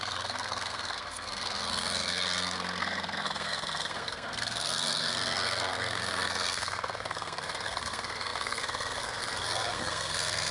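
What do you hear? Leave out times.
Radio-controlled model helicopter running continuously as it flies stunts, its engine and rotor whine rising and falling in pitch over a steady low drone.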